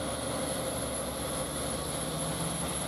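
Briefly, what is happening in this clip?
Diesel engine of a FAW JH6 tractor-trailer hauling cast iron, labouring uphill. It grows louder as the truck draws near and passes, with its engine pitch rising and falling and a thin high whine above the rumble.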